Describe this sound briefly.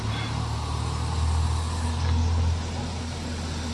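Cars driving past on a road.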